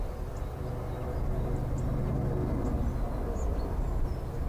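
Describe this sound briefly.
Outdoor ambience: a steady low rumble with faint, scattered bird chirps.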